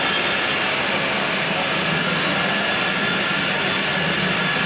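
Steady drone of a CNC wheel-turning lathe and its chip conveyor running: a low hum with a thin high whine over it.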